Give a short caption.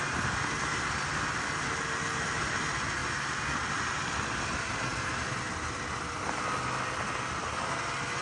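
Snowmobile engine running steadily under way.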